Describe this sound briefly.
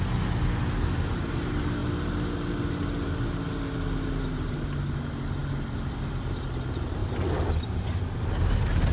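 Snowcat engine running under way, heard from inside the cab, over a continuous low rumble; the engine note rises and falls slowly as it drives.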